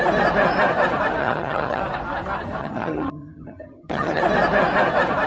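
Murmur of many voices with snickering laughter, cutting out abruptly for under a second about three seconds in.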